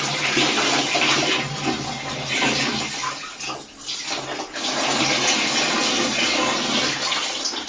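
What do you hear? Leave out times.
Water swirling in a whirlpool vortex, stirred by hand: a continuous rushing, splashing churn.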